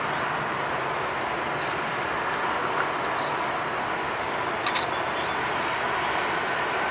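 Steady far-off rumble of a freight train approaching down the line, with two short high chirps about a second and a half apart.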